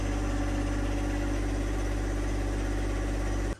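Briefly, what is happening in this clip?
John Deere sub-compact tractor's diesel engine running steadily while its front loader lifts and carries a log.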